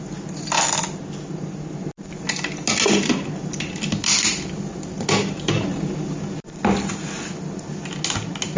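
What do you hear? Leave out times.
Scattered sharp clicks and taps, about ten of them at uneven intervals, from a stainless steel mixer-grinder jar and its plastic lid being handled, over a faint steady low hum.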